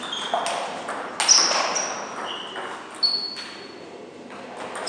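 Table tennis rally of forehand topspins against chop: the ball cracks off the bats, one faced with Palio AK47 Red rubber, and off the table, each hit followed by a short high ping. The hits come at irregular intervals, the loudest near the end.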